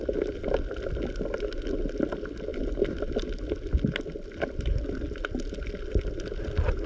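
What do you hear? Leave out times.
Water gurgling and sloshing, with many scattered small clicks over a continuous low rumble.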